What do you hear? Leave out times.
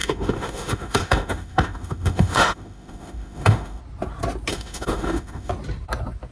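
Molded plastic RC crawler body panels being handled and pressed together by hand: scattered light clicks and scrapes.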